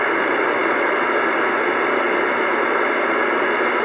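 Uniden Bearcat CB radio on channel 28 AM putting out steady static hiss while its meter shows a weak signal carrying no voice. The hiss drops a little quieter near the end.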